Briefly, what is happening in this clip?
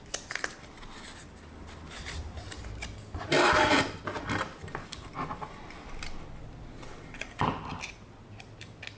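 Handling noise from loading 35mm film into an open Miranda/Soligor TM SLR: a scattered series of sharp clicks and knocks from the camera body and film canister, with several short rustles as the film tip is fed into the take-up spool.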